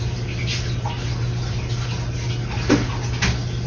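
A steady low hum with a few faint light clicks and knocks of kitchen items being moved about.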